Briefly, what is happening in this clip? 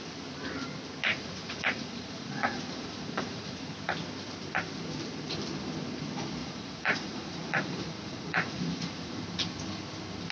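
Kitchen knife slicing sausage into rounds on a wooden cutting board.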